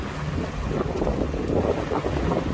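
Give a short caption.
A car's engine and tyre noise heard from inside the moving car, with wind buffeting the microphone.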